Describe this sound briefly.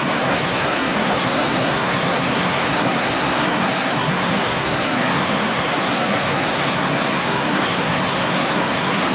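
A small stream running over stones: a steady, even rush of flowing water.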